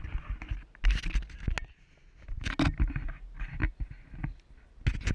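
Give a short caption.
A hiker climbing stone steps with a handheld action camera: irregular scuffs, scrapes and knocks of footsteps and camera handling, with low wind rumble on the microphone.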